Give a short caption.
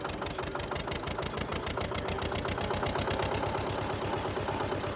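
Zetor 25 K tractor's two-cylinder diesel engine idling with slow, even beats.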